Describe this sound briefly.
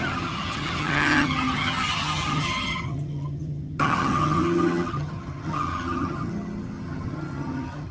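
Drift cars' engines revving up and down hard through slides, with tyres skidding.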